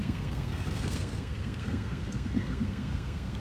Pankebecken, Berlin - flaps of crows' wings, bike with trailer passing by, airplane.
[I used the Hi-MD-recorder Sony MZ-NH900 with external microphone Beyerdynamic MCE 82]